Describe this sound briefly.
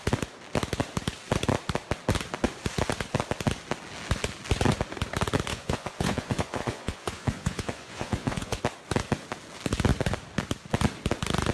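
Ground-level fireworks going off.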